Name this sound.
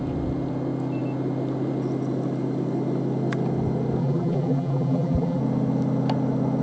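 engine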